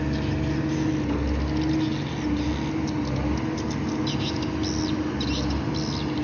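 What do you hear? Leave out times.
Diesel engine of a Lonking mini excavator running steadily as the machine works, a low rumble with a steady hum.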